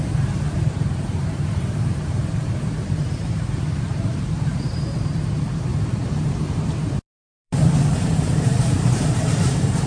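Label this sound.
background noise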